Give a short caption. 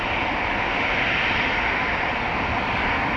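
Boeing 737-800's two CFM56-7B26 turbofans at takeoff thrust through the takeoff roll and liftoff: a loud, steady jet engine noise that slowly fades as the aircraft moves away.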